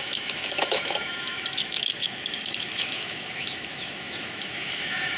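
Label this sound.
plastic packaging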